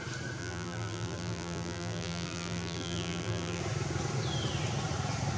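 A motor engine running steadily at low pitch, slowly getting louder. Several short high squeaks falling in pitch occur near the middle.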